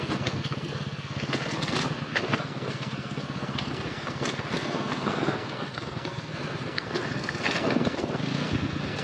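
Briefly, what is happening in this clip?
Single-cylinder four-stroke 150cc pit bike engine running over rough trail with clatter from rocks and roots.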